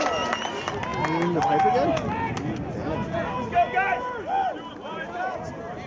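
Several voices shouting and calling at once across a rugby field during open play, easing off somewhat near the end.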